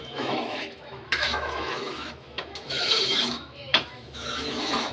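Metal ladle stirring and scraping in a steel pot of cooked masoor dal, in several rasping strokes, with a sharp knock against the pot about four seconds in.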